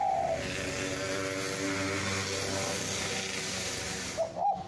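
Spotted dove giving a short coo at the start and again near the end. In between, a motor vehicle's engine passes for about four seconds and drowns out the dove.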